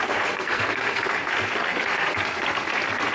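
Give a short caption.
Audience applauding with many hands clapping at a steady level.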